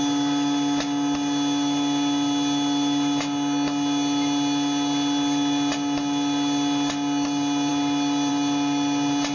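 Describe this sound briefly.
CNC engraving machine running as its cutter engraves lettering into a plastic plate. It makes a steady hum of several fixed tones.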